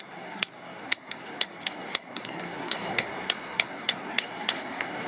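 Hammer striking a steel chisel to split layered rock for fossils: a run of sharp, metallic taps, about two to three a second.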